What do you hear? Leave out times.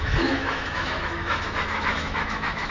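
Dog panting steadily, worked up from rough play with another dog.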